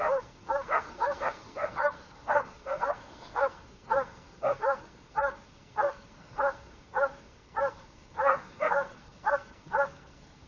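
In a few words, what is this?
dog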